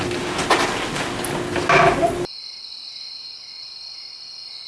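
An apartment door is pushed shut, with a sharp bang about two seconds in. Then very faint, steady chirring of night insects such as crickets.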